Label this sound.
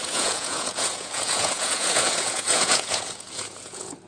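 tissue paper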